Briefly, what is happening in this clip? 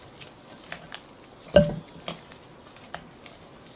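Silicone spatula mixing mashed sweet potato and heavy cream in a glass bowl.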